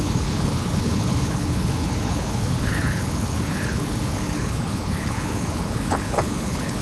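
A crow cawing faintly about four times over a steady low outdoor rumble, with two sharp clicks about two-thirds of the way in.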